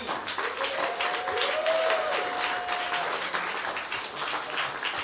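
Congregation clapping, a dense patter of many hands. A rising-and-falling call carries over it for a couple of seconds from about half a second in.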